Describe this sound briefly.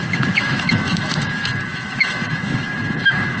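Ospreys calling.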